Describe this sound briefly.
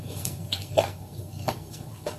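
Someone drinking cola from a plastic bottle.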